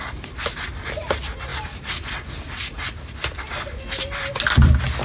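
Small clicks and rattles of a metal joystick pilot valve assembly being turned over in gloved hands as the joystick handle is rotated off, with one heavy thump about four and a half seconds in and a lighter knock just after.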